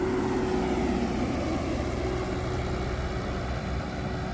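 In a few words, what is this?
road roller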